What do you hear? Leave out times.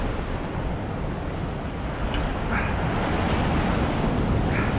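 Ocean surf washing and breaking against the rocks close below, with wind buffeting the microphone. A few short, faint high squeaks sound over it now and then.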